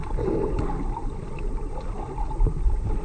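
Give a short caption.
Muffled underwater rumble and gurgling of sea water moving around a submerged camera, swelling and easing, with a few sharp knocks.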